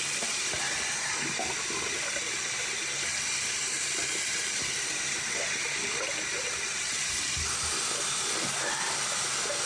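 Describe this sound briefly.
Bathroom sink tap running steadily with water splashing as a face is rinsed.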